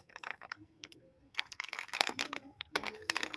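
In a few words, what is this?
snack packet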